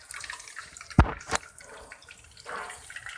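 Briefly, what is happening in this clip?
Doughnuts deep-frying in hot oil, the oil sizzling with a dense, steady crackle.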